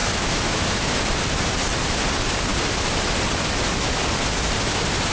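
Steady hiss of recording noise, even and unchanging, with no other sound.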